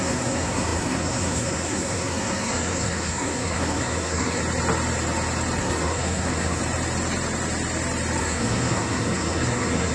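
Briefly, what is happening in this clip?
JCB backhoe loader's diesel engine running steadily, a low even hum, while its backhoe arm works the spoil heap.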